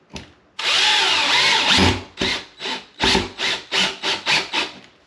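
DeWalt 20V XR cordless drill driving a screw through a light fixture's metal mounting plate into the electrical box: it runs steadily for about a second, then in short pulses, roughly three a second, as the screw is snugged but not fully tightened.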